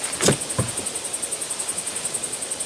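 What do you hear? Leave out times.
Camping gear being handled and set down in the cargo area of a van.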